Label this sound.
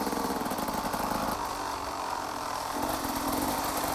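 motorcycle engine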